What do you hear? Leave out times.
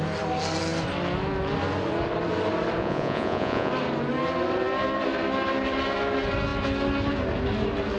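A pack of compact dirt-track stock cars racing around the oval, several engines overlapping and revving up and down in pitch as they run through the turns and down the straights.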